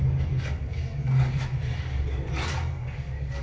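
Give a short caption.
Hammer striking a steel chisel against the concrete wall: a run of irregular, sharp metallic knocks, about eight of them, over a steady low hum.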